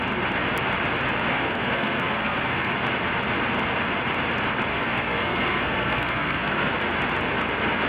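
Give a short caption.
Loud, steady static-like hiss that stays the same throughout, with no tones or voices in it.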